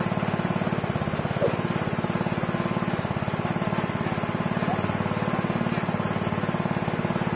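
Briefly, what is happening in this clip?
Small 5.5 hp petrol engine running steadily under load, driving a grinder that crushes field snails into paste. A few short sharp cracks stand out now and then.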